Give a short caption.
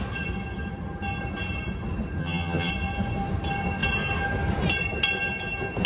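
Steam whistle of the narrow-gauge steam locomotive Judy K blowing two long chord blasts.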